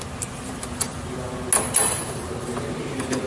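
Two sharp metallic clicks about a quarter-second apart, about one and a half seconds in, with a few fainter ticks, from a T-handle wrench working the clamping screws of a lathe's tool holder to lock the cutting tool in place.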